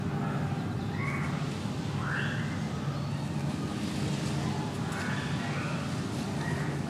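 A few short, harsh bird calls, spaced a second or more apart, over a steady low hum.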